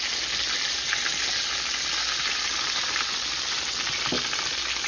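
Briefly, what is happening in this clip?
Breaded fish fillets frying in hot oil in a skillet.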